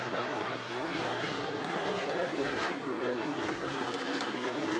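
Junkers Ju 52 trimotor flying past low, its three radial engines and propellers making a loud, steady drone.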